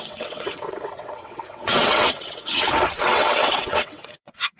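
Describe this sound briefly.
Steel parts clinking and knocking as they are handled.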